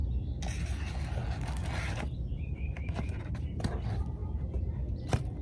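Scraping and rustling of something being handled close to the microphone, lasting about a second and a half, followed by a few faint bird chirps and light clicks.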